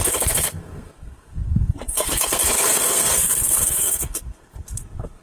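Sewing machine stitching folded piping onto the edge of the fabric, in two short runs of rapid needle strokes: about half a second at the start, then a longer run of about two seconds starting about two seconds in.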